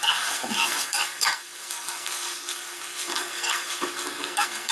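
A metal ladle stirring and scraping chicken karahi in an aluminium karahi, with scattered clinks of metal on metal over the sizzle of the masala frying in ghee. This is the dry bhuna stage, the yogurt water cooked off and the oil separated.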